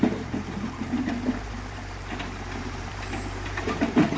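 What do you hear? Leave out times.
Mini excavator's diesel engine running steadily, with irregular knocks and clanks from its work, over the rush of a fast-flowing river.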